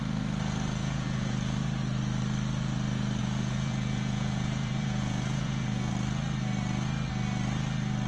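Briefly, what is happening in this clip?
Riding lawn mower engine running steadily at an even speed.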